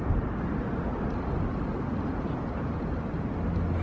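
Steady low rumble and hiss of background noise around a parked car, with a low hum growing stronger near the end.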